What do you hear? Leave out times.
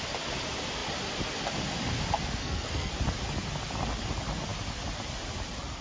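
Waterfall and stream rushing steadily, with wind buffeting the microphone underneath.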